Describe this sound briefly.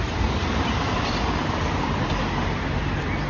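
Outdoor street ambience: wind buffeting the phone's microphone as a heavy, uneven rumble, over the steady hum of road traffic.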